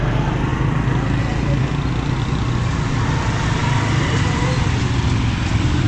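Busy street traffic noise, mostly the engines of small motorcycles running close by, with a steady low hum and background voices.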